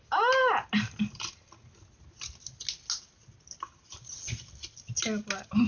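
A short hummed vocal sound with a rising-then-falling pitch just after the start, then scattered small clicks and crinkles of a plastic Tube Heroes capsule tube being handled and worked at by hand to open it.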